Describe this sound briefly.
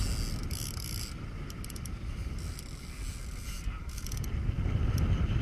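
Boat running on choppy open sea: a steady low rumble of motor and wind on the microphone.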